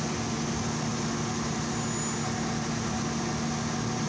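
Steady low hum of a CNC door machining center's shaper spindles running, even in level, with no cut starting or stopping.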